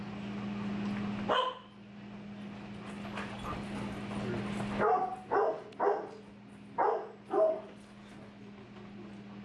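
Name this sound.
dog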